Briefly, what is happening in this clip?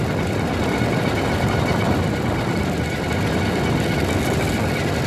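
80cc Bullet Train motorized-bicycle engine running under way, its pitch climbing several times as the bike picks up speed. Heavy wind rushes over the handlebar-mounted phone's microphone throughout.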